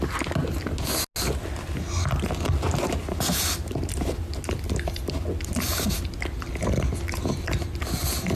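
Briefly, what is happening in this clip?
A pug gnawing on a chew stick: irregular small crunches and wet mouth clicks as it bites and works the stick.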